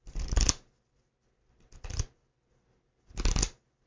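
Short rustling handling noises repeating about once every second and a half, each lasting under half a second.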